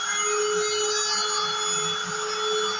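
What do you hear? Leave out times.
CNC router spindle running with its bit cutting a groove in a laminated MDF panel.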